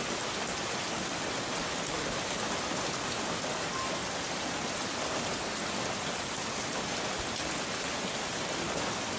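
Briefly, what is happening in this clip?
Steady rain falling, with individual drops ticking now and then.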